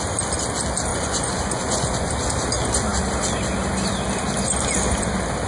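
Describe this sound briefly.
Footsteps on dry fallen leaves: scattered light rustles and clicks over a steady outdoor background.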